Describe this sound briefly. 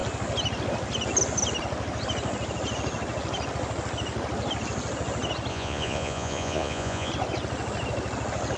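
Shallow river water rushing steadily over a run.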